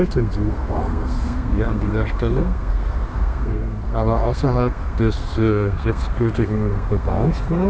Weetfeld, Hamm, Germany - Weetfeld earth in Berlin...
We are visiting here an environmental memorial so to say. The drone of the motorway hangs in the air. On invitation of the Weetfeld Citizens Organisation in 2000, Dieter Wiefelspitz, a Member of Parliament had taken a sample of Weetfeld earth here and took it with him to Berlin. An art project in the Parliament there gathers earth and local stories from all over the country. “This way, we could saved at least one small part of Weetfeld earth …”, Rudi and Stefan say ironically.
An einem Mahnmahl des Landschaftsschutzes…
“Citizen Association Against the Destruction of the Weetfeld Environment”
(Bürgergemeinschaft gegen die Zerstörung der Weetfelder Landschaft)